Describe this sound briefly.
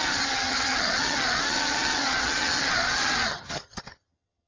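GEPRC CineLog35 cinewhoop's brushless motors and ducted propellers whining loudly, the pitch rising and falling with throttle.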